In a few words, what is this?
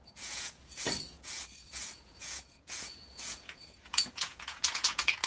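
spray paint can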